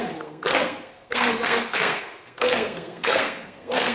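A roomful of people clapping together in a repeating group rhythm of two claps then three, as a clapping exercise. The claps come in bursts every half to three-quarters of a second, with voices along with them.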